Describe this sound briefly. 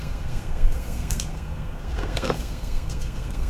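Light clicks and taps of trading cards and plastic card holders being handled and set down on a table, over a low steady hum.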